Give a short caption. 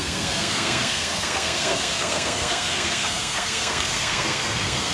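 Hot-water pressure washer spraying its jet onto steel calf pens: a steady hiss of high-pressure spray with uneven spatter as the water strikes the metal panels and the straw-covered ground.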